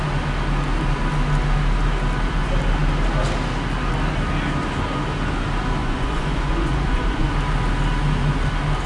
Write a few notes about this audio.
Recording from within Carlisle train station. Loudspeaker announcements, train engines and people talking. Recorded with members of Prism Arts.